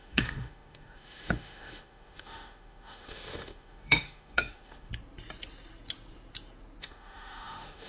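A spoon clinking and scraping against ceramic plates in scattered sharp clicks, the loudest about halfway through, with soft mouth sounds of eating in between.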